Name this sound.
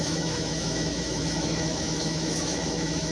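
hum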